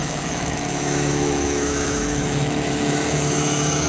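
Outboard motor running steadily, a little louder from about a second in.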